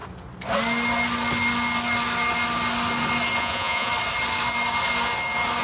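Handheld leaf blower switched on about half a second in, then running at a steady speed with a constant whine and rush of air.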